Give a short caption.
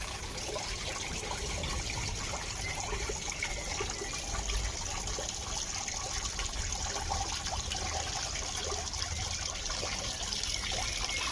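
Tiny garden waterfall trickling into a small pond.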